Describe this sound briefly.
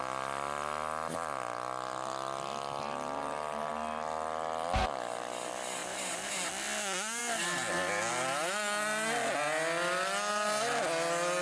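Two-stroke drag-racing moped engine revving hard, its pitch climbing and dropping back again and again as it shifts up through the gears.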